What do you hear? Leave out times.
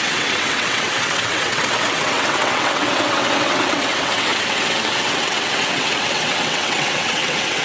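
Several Plarail battery-powered toy Shinkansen trains running at once on plastic track, a steady, dense mechanical clatter of their small geared motors and wheels.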